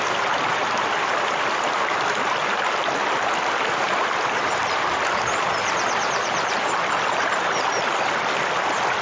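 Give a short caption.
Steady running water, a continuous rush like a stream or small spring-fed waterfall. Faint, short, high chirping trills sound a few times over it.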